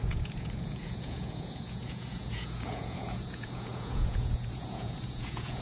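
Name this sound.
insects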